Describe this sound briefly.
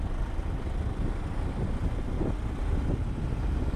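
Wind buffeting the microphone of a moving motorcycle over the steady drone of its engine and tyres.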